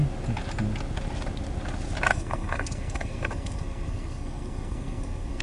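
Light clicks and taps of hands handling the plastic underside of a laptop, in a small cluster midway and a couple more near the end, with a few soft knocks at the start.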